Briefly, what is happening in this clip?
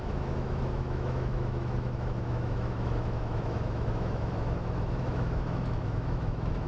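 1999 Chevrolet Silverado's 5.3L LM7 V8 running through a Cherry Bomb Glasspack straight-through muffler, a steady low exhaust drone while driving.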